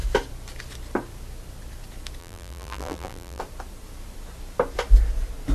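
Trading cards being handled and set down on a table: scattered soft clicks and taps, with a few low thumps near the start and near the end.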